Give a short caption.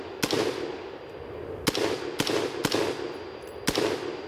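Brownells BRN-Proto, a replica of the late-1950s Armalite AR-15 prototype in 5.56 mm, firing single semi-automatic shots, about thirty in all.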